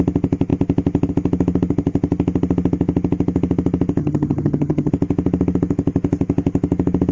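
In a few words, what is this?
motorcycle exhaust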